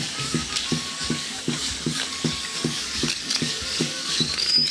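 Firework tower (castillo) burning: a steady hiss of spark fountains with scattered sharp crackles, over a fast low pulsing about four times a second. About four seconds in, a whistling firework starts up, rising a little in pitch and then slowly falling.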